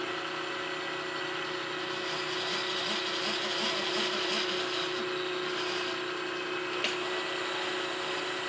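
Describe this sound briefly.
A 3/4-inch high-speed-steel end mill on a milling machine side-cutting an aluminium block.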